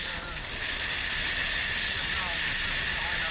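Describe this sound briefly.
Heavy wind buffeting on the microphone of a moving motor scooter, with the scooter's small engine running underneath, its pitch wavering up and down.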